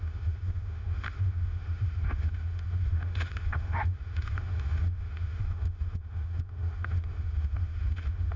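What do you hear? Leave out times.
Windsurfer planing across choppy water, heard through a rig-mounted camera's microphone: a steady low rumble of wind buffeting the microphone.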